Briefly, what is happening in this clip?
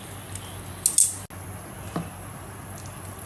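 Metal tongs handling sticky, sauce-glazed pork belly, moving it from a nonstick frying pan onto a ceramic plate.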